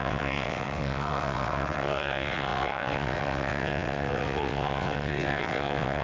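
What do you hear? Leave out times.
Irregular thuds of soccer balls being dribbled and tapped by many players on artificial turf, over overlapping background voices.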